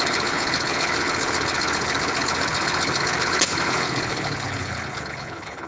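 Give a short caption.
Tractor engine running with its rear-mounted air compressor pumping.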